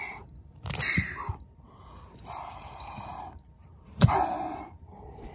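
A person's breathy vocal huffs and sighs, about five of them roughly a second apart. The first and fourth start sharply and are the loudest.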